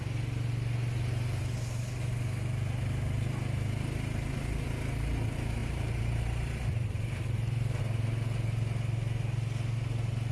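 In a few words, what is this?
motorcycle engine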